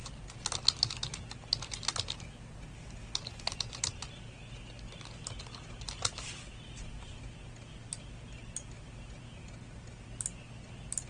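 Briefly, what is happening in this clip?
Typing on a computer keyboard.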